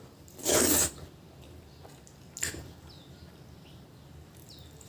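Close-miked mouth noises while eating rice and pork curry by hand: a loud, half-second wet slurp about a second in, then a short sharp smack of the lips near the middle.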